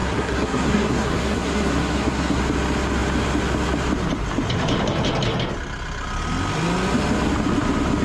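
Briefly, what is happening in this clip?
Cat D3 bulldozer's diesel engine running steadily under load, heard from the cab.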